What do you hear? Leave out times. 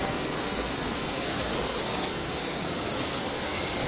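Storm of heavy rain and strong wind lashing trees: a steady, dense rush, with a few faint ticks.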